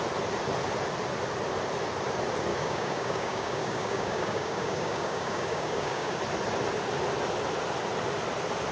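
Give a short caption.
Whitewater rushing steadily through the rapids of a canoe slalom course.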